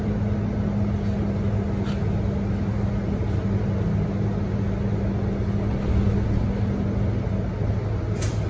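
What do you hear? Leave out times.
Scania K230UB bus's rear-mounted diesel engine running at low revs in slow, stop-start traffic: a steady low hum heard from inside the passenger cabin.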